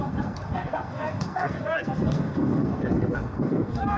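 Voices of players and spectators calling out across an open football pitch, none of it clear speech, with wind buffeting the microphone. A few sharp knocks sound about a third and halfway through.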